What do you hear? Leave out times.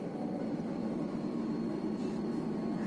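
Steady rumble of jet engines and air noise heard inside an airliner cabin while it taxis before takeoff, with a faint high whine over it.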